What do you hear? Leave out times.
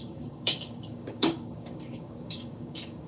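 Kitchen blender running in several short loud pulses, blending steamed yellow squash with milk for pancake batter.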